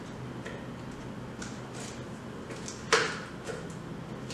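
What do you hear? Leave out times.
Packaging being cut and unwrapped.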